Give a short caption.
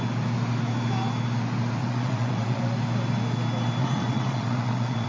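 Steady low hum from a stopped light rail car's onboard equipment and ventilation, with a thin high-pitched whine over it.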